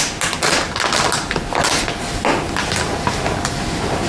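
Hands patting and feeling over a tabletop, a round cutting board and a plastic-wrapped tortilla pack: a quick run of light taps and crinkles, busiest in the first couple of seconds and thinning out after.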